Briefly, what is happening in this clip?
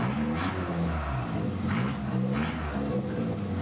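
Engine of a handbuilt prototype supercar running while parked, revved several times so that its pitch rises and falls.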